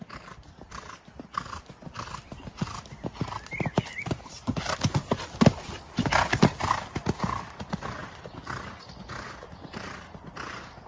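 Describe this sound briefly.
Horse cantering loose on a sand arena.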